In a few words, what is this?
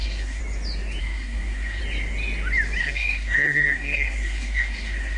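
songbird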